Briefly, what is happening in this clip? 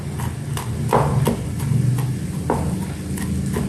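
Cleaver chopping garlic on a wooden chopping board.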